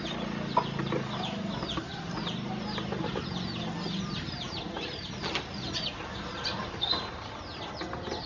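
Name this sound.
duckling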